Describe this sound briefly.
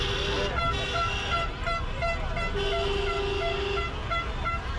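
Car horns honking in jammed city traffic.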